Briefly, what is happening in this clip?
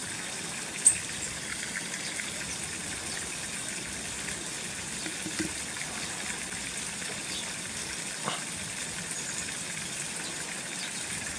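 Steady rush of running water.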